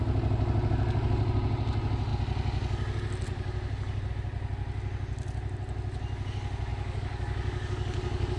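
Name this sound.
motorcycle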